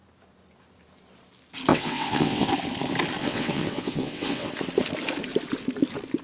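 Hot water and parboiled cauliflower and broccoli florets poured from a pot into a plastic colander in a stainless steel sink: a rush of splashing, draining water with the florets tumbling and knocking. It starts suddenly about two seconds in and stops near the end.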